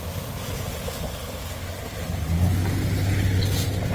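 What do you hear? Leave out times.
A pickup truck driving through a flooded stretch of gravel road and passing close.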